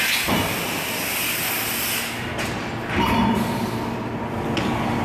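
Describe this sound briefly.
Hydraulic forging press working a red-hot steel forging: a steady hiss.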